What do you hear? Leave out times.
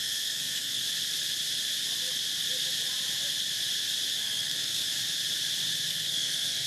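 Loud, steady chorus of insects: an unbroken high-pitched buzz that holds the same pitch and level throughout.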